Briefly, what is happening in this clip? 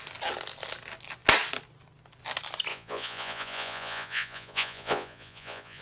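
Inflated 260 latex modeling balloon squeaking and rubbing under the fingers as it is twisted and bent, in irregular bursts.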